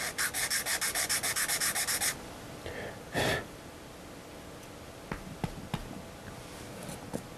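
Rapid back-and-forth sanding of a plastic model-kit part, about seven quick scratchy strokes a second for a couple of seconds, the usual way of smoothing down the nub marks left by the sprue cutters. A short breathy rush follows about three and a half seconds in, then a few light plastic clicks near the end.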